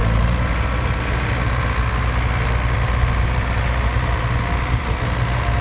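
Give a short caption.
Vintage farm tractor's engine running at a steady, even note while it drags a weight-transfer pulling sled.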